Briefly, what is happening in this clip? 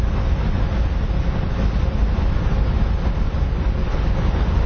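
Wind buffeting the microphone in a loud, steady low rumble, with a faint steady hum underneath.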